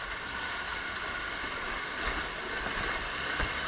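Hero motorcycle's engine running low and slow as it wades through a shallow rocky stream, with water washing around the wheels. A single knock about three and a half seconds in.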